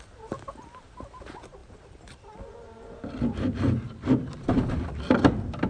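Rustling and light wooden knocks and scrapes as the side door of a wooden chicken coop is handled, getting busier in the second half, with a few faint chicken clucks.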